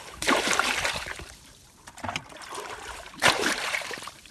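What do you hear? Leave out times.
Splashing and sloshing of shallow muddy water as a person works in it with hands and a plastic bucket, with water trickling.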